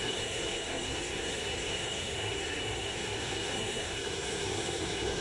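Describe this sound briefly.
Boeing 777-200ER's two turbofan engines running steadily during a ground engine run. There is a broad, even rumble with a steady high whine over it.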